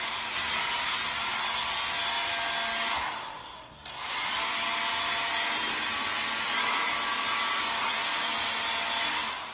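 Wall-mounted handheld hair dryer blowing steadily. It dips briefly about three seconds in, picks up again, and fades out near the end.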